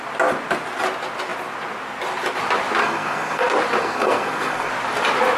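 Thin clear polycarbonate RC car body being handled and fitted over the chassis: a scatter of irregular light plastic clicks and crackles as the shell flexes.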